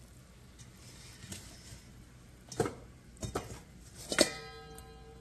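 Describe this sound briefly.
Metal cookware being handled.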